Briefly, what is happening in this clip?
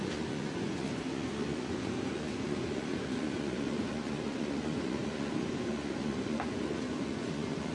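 Steady, even background noise, a low rumble and hiss with no distinct events.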